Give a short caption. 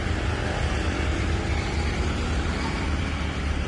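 Road traffic: cars and motorcycles passing, over a steady low rumble of engines and tyres.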